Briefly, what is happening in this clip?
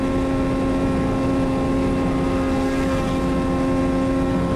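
Yamaha MT-09's three-cylinder engine with a full aftermarket exhaust and a remap, pulling at full throttle with its pitch climbing slowly.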